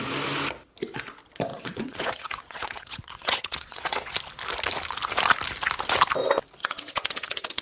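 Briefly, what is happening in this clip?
Hands squishing and kneading a wet crumb mixture on a countertop: a dense, irregular run of wet squelches and crackles.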